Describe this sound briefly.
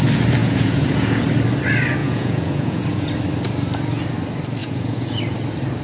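House crows cawing.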